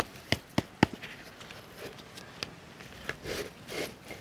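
Concrete blocks knocking together as a block is set onto a stacked-block wall: a quick run of sharp knocks, about four a second, in the first second, then fainter scrapes and shuffles.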